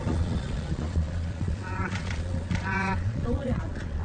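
Short nasal honking animal calls, two flat-pitched ones about two and three seconds in and a brief gliding one near the end, over a low steady rumble.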